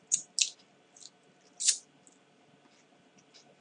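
Four short, sharp crackles or clicks in the first two seconds, the last a little longer than the others, over a faint room hum.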